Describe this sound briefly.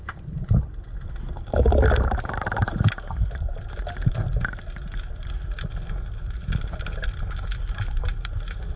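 Underwater sound through an action camera's housing.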